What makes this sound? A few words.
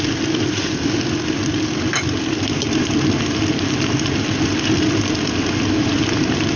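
frying food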